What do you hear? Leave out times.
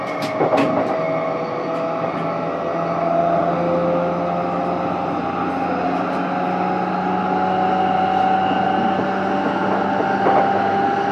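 Running sound inside a JR East E233 series motor car (MoHa E233-7430): the traction motor whine rises steadily in pitch over a low rumble as the train picks up speed.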